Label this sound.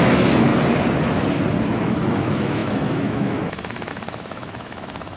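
jet aircraft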